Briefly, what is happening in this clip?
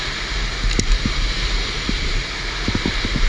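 Waterfall rushing steadily, with scattered sharp clinks and knocks of via ferrata carabiners sliding along and catching on the steel safety cable.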